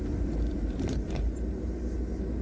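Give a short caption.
Steady low rumble of a vehicle driving along a rough rural road, engine and road noise, with a few short knocks scattered through it.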